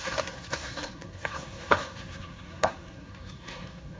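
Pages of a coloring book being turned by hand, a short paper flap or swish with each turn, about five in all at uneven intervals.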